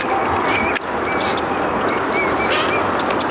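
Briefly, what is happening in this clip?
Small birds calling: short repeated chirps and sharp, very high ticking notes over a steady background hiss.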